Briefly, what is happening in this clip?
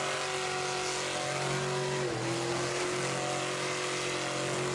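Mega truck engine held at high revs in a long burnout, tires spinning. It runs as a loud, steady drone whose pitch sags and recovers a few times.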